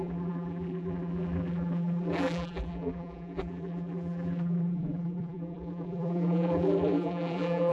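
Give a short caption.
Ford Shelby GT350's V8 pulling hard through the gears, its pitch rising several times.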